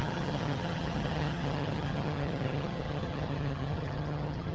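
Steady low rumble of a motorcycle being ridden through traffic: its engine running together with wind on the microphone.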